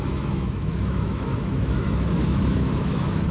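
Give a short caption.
Rain falling.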